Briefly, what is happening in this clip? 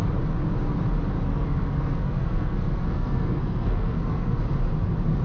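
Steady road and wind rumble inside the cabin of a 2021 Toyota Corolla Touring Sports 2.0 Hybrid cruising at autobahn speed, with a faint, slightly wavering hum from the drivetrain underneath.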